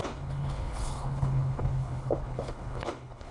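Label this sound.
wood pieces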